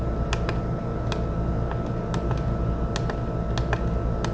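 About a dozen light, irregular clicks of the small buttons on a FrSky Taranis radio transmitter as its telemetry menu is worked to discover sensors, over a faint steady electrical hum.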